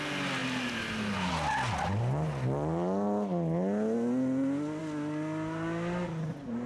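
BMW E36 rally car braking hard into a corner, engine revs falling through downshifts with the tyres skidding, then accelerating away, revs climbing through a quick gear change and on until another shift near the end.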